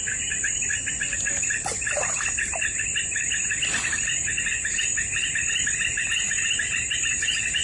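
Tropical riverside insect chorus: a steady high-pitched buzz over a rapid, evenly pulsing trill, with a few faint clicks about one and a half seconds in.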